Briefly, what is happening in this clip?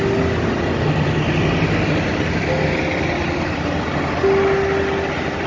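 Road traffic at a bus terminus: double-decker buses and a truck running and pulling through, a steady engine rumble with a few short held tones over it.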